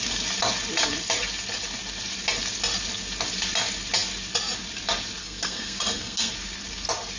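Onions and garlic sizzling in hot oil in a wok, stirred with a metal spatula, which scrapes and clicks against the pan at an uneven pace of about two or three strokes a second.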